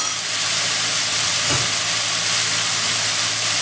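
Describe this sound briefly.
Ground pork and vegetables sizzling steadily in a nonstick wok while a wooden spatula stirs and scrapes them, with scattered clicks and taps against the pan.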